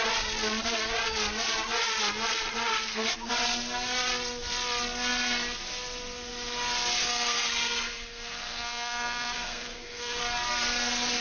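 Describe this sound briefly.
OMP Hobby M1 micro electric RC helicopter spooling up.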